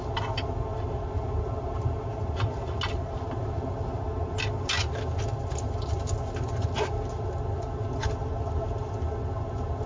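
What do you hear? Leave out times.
Steady low hum of workbench equipment.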